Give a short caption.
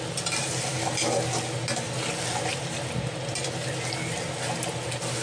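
Chicken curry sizzling and bubbling in an aluminium pot while a metal spatula stirs it, clinking and scraping against the pot.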